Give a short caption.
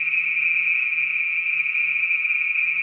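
Older Gentex SHG fire alarm horn strobe sounding a really loud, steady, continuous horn tone. It is powered directly for a test.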